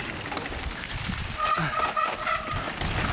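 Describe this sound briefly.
Wind buffeting the microphone of a camera riding down a rough trail, with steady rumbling and rattling from the bumps.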